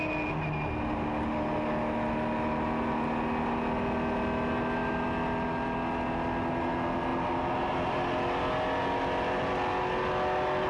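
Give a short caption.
Ethanol-fuelled super truck's racing engine at speed, heard from inside the cab over road noise.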